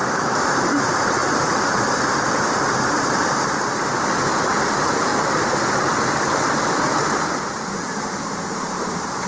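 Mountain stream rushing over boulders: a steady wash of water noise that drops slightly in level about three-quarters of the way through.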